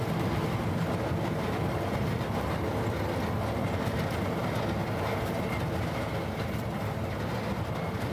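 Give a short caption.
A train running steadily along the rails, a continuous running noise with a steady hum beneath it.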